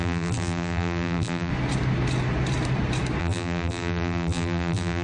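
Hand carving tool cutting small chips from a wooden walking stick: short crisp snicks of the blade in the wood, about two to three a second, over a steady low hum.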